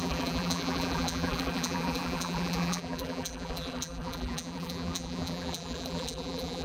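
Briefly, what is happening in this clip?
Modenas Elegan 200 scooter's engine idling steadily.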